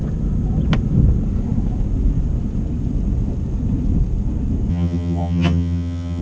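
Low, steady rumble of a Ford F-350 Super Duty pickup driving, heard from inside the cab. Two sharp clicks stand out, about half a second in and near the end.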